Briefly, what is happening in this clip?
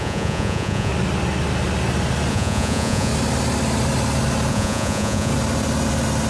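Light piston airplane's engine and propeller droning steadily in flight, heard from inside the cockpit with rushing wind noise.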